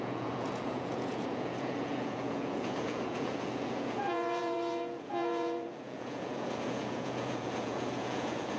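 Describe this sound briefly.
Diesel-hauled passenger train running on the rails, with steady wheel clatter and engine rumble.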